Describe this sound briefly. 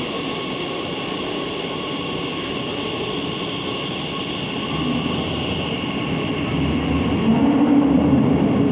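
Madrid Metro train pulling out of the station: its electric traction motors whine in several steady high tones that slowly drop and fade.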